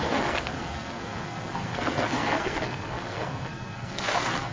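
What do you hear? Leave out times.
Shoreline ambience by the bay: a steady low wind rumble on the microphone.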